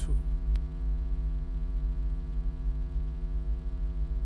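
Loud, steady electrical mains hum in the recording, a low buzz with many evenly spaced overtones, with a single keyboard click about three-quarters of a second in.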